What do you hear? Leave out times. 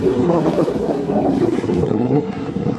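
Wind buffeting an open microphone.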